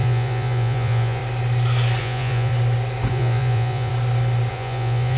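Steady electric motor hum of a stainless steel milk bulk tank's agitator, running to stir the milk before a sample is drawn. A single soft knock sounds about halfway through.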